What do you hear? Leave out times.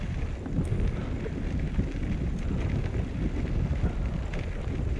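Wind buffeting the microphone of a camera on a moving recumbent trike: a steady low rumble, with the tyres rolling over a dirt trail and a few faint ticks.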